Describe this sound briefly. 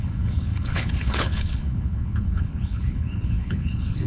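Steady low outdoor rumble.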